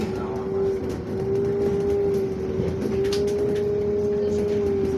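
Cabin sound of a LiAZ-52803 trolleybus riding in traffic: a steady, high electrical whine from the trolleybus's equipment over the low rumble of the ride, with a few light rattles.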